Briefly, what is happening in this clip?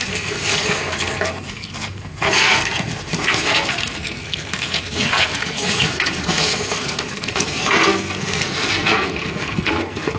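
Wet dead leaves and twigs rustling and crackling as they are sorted by hand, with many small clicks and knocks against a metal basin scattered throughout.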